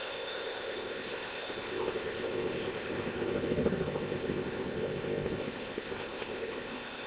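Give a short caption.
Electric hand mixer running steadily, its two beaters whipping cream in a stainless steel bowl.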